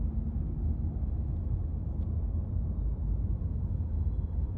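Steady low rumble of road and engine noise inside the cabin of a Mercedes E-Class estate taxi as it drives.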